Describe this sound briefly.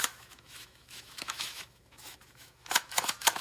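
Plastic airsoft pistols being handled: scattered clicks, knocks and scrapes of plastic parts against each other and the desk, heaviest in a few bunches.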